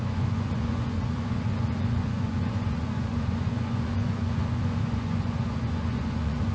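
Steady drone of a ShinMaywa US-2's Rolls-Royce AE2100 turboprop engines heard inside the cockpit: an even hum with a low tone and a higher tone above it, unchanging throughout.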